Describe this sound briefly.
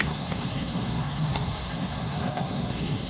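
A tap running a thin stream into a sink under hands working thick bar-soap lather, with soft wet squelches and pops of foam.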